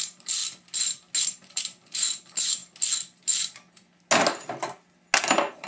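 Hand ratchet being worked back and forth to back out a screw on an old cement mixer motor, its pawl clicking in a steady rhythm of about two and a half strokes a second. The clicking stops near the end and gives way to two louder, rougher clattering sounds.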